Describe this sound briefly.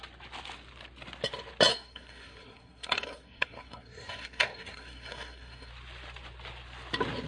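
Scattered light clinks and knocks, one or two at a time.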